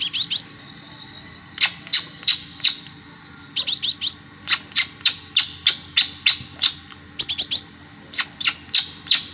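Young sunbird ("kolibri ninja") calling: sharp, high chips. Some come singly, about three a second, and others in quick runs of four or five, with runs near the start, midway and near the end.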